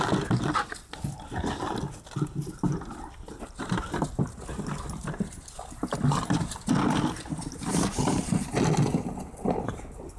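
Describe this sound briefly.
A group of puppies playing rough together, with dog play noises, growls and whines, coming in irregular bursts, mixed with scuffling and knocks as they tussle over a plastic toy.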